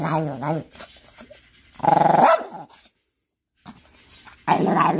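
Small dog making drawn-out, wavering growly vocalizations while eating a treat, a talking-like 'nom nom' sound. One bout fades just under a second in, a short louder cry comes about two seconds in, and another long bout starts near the end.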